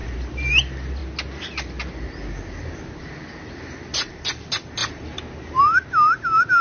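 Rose-ringed parakeets calling: several short, sharp shrieks about three and a half to four and a half seconds in, then a run of five looping whistled notes.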